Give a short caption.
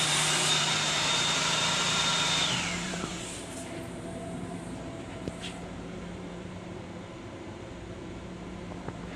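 An M7 commuter train's steady running hum with a few sharp knocks. The restroom sink's faucet runs water.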